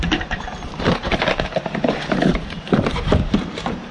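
Irregular knocks and clicks of plastic bottles and trays being handled and set down on a small table.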